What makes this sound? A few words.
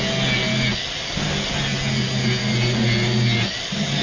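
angle grinder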